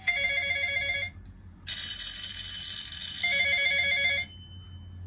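Recorded telephone ringing played from a smartphone's speaker: a trilling ring of about a second, a short pause, then a brighter, fuller ringing of about two and a half seconds with the trill coming back under it near the end, stopping about four and a half seconds in.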